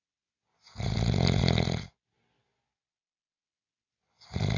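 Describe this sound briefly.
Snoring.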